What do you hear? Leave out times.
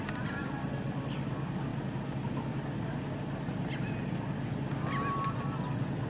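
Birds calling.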